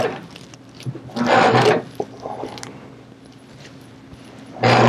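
Sewing machine with a walking foot starts stitching through a quilt near the end, running steadily with a fast, even needle rhythm. Before that there is only a brief rustle and a few faint clicks.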